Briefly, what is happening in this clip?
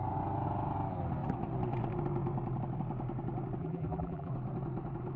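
Scooter engine running through an aftermarket exhaust.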